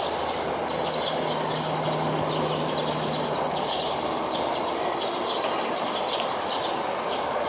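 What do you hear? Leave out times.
Steady distant city hum with insects chirping repeatedly in a high register over it.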